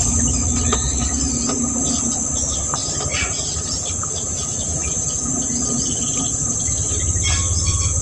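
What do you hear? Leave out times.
Steady high-pitched chorus of insects, such as crickets, droning without a break, over a low rumble.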